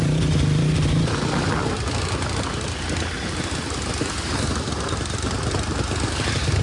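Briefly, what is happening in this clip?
Dirt bike engine running under the rider, heard from the saddle in traffic.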